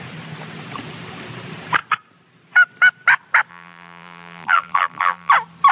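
Crow cawing: a single caw about two seconds in, then a series of four loud, harsh caws and, after a short pause, a series of five.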